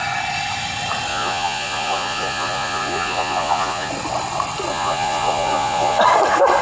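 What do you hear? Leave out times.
Cordless drill spinning a propeller to drive a kayak.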